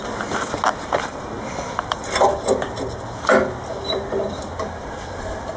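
Scattered light knocks and clicks of a home-built steel cut-off saw's frame and arm being handled, the sharpest about half a second in and again about three seconds in; the saw's motor is not running.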